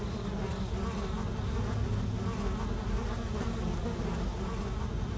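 Flies buzzing steadily and faintly, swarming a carcass.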